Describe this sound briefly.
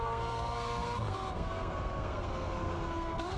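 Ferrari 488 GTB twin-turbo V8 heard at the tailpipes through a Fi Exhaust valvetronic catback with catless downpipes, driven on the road.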